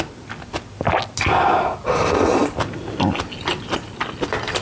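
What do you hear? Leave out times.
A person chewing and crunching mouthfuls of food close to the microphone, a steady run of small wet clicks.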